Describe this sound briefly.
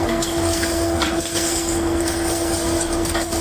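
Steady machinery hum with a constant whine from a metal-casting workshop, broken by scattered clinks and knocks of scrap metal being poked into the melting furnace with tongs.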